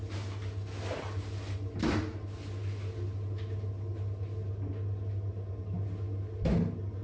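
Two short, sharp knocks about four and a half seconds apart, over a steady low hum.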